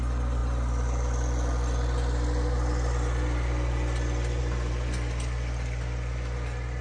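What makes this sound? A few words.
tractor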